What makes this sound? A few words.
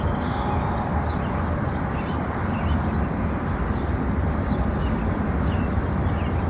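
fire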